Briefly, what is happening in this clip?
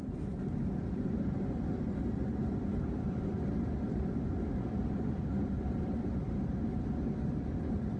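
Airliner landing rollout heard inside the cabin.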